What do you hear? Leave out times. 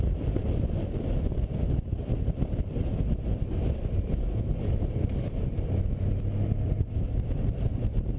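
Touring motorcycle cruising at road speed: a steady rumble of wind on the microphone mixed with engine and tyre noise.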